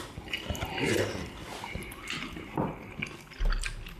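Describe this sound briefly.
People eating tteokbokki with chopsticks: wet chewing and slurping, with frequent sharp clicks of chopsticks and dishes against bowls.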